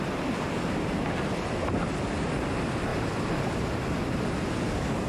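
Whitewater rapids of a creek in high water rushing loudly around a kayak running the drop, heard from the boat in the middle of the rapid: a steady, heavy rush of noise, deepest in the low range.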